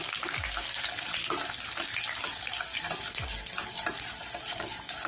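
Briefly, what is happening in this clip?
Black peppercorns and cumin seeds sizzling and crackling in hot ghee and oil in a steel pan, with a spoon stirring them around: the tempering of spices.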